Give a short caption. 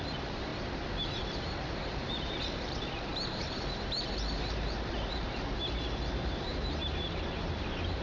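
Small birds chirping at dawn: many short, high calls repeating on and off, over a steady low rumble.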